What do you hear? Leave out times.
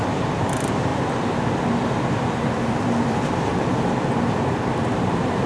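Steady road noise inside a moving car's cabin: tyres on a wet road, with a low, even engine hum.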